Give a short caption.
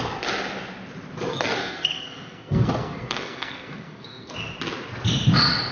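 A squash rally.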